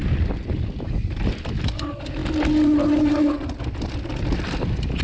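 Mountain bike riding fast down a dirt trail: wind buffeting the action camera's microphone over the rumble of tyres on dirt and loose stones, with frequent sharp clicks and rattles from the bike. A short humming tone sounds between about one and a half and three and a half seconds in.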